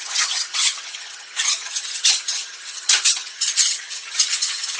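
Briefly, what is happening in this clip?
Oxford-nylon tactical backpack being handled and stuffed with folded clothes: irregular fabric rustling, with sharp clicks now and then.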